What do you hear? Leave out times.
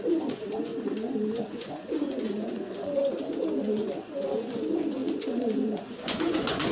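Several domestic pigeons cooing at once in overlapping, wavering low calls.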